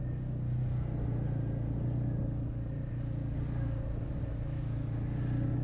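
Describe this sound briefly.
ATV engine running steadily while riding along a dirt trail, a low, even drone with no change in pace.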